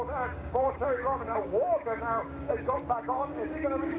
Silverstone Circuit, Towcester, UK - BSB 1998 ... Superbikes ... Race 1 ...
BSB 1998 ... Superbikes ... Race 1 ... commentary ... one point stereo mic to minidisk ... almost the full race distance ... time is optional ...